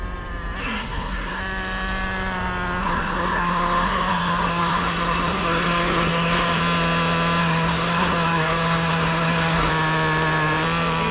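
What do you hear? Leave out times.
Small two-stroke nitro engine of a Traxxas Rustler RC truck (the TRX 2.5) running at high revs during break-in, its mixture just richened.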